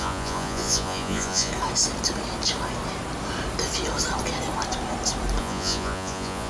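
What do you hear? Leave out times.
A woman whispering close to a microphone.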